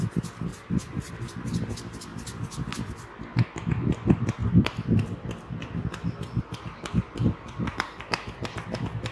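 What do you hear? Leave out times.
Hair cracking during a scalp massage: tufts of hair are gripped and tugged, giving a string of sharp snapping crackles, with fingers rubbing through the hair.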